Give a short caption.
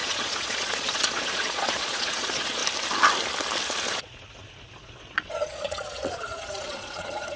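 Chicken wings frying in hot cooking oil.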